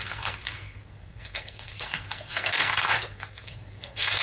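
Paper pages of a handmade junk journal rustling as they are handled and turned, in a few short crinkling rustles, the two loudest in the second half.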